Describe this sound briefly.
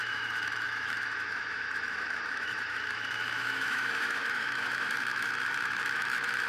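Motorcycle engine running under way, heard from on board the bike.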